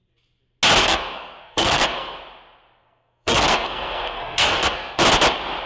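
Six gunshots fired at a paper target: two about a second apart, a pause of well over a second, then four more in quicker succession. The shots are loud enough to clip the recording, and each one is followed by a long echoing tail.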